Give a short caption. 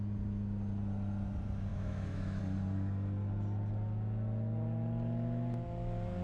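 Race car engine heard from inside the cabin under hard driving on track.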